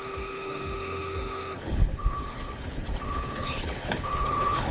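A vehicle's reversing alarm beeping three times, about one beep a second, over a low engine rumble. Before it, a steady mechanical whine stops abruptly.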